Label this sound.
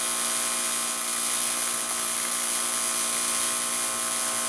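TIG welding arc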